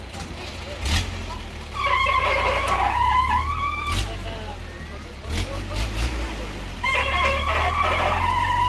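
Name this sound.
screaming riders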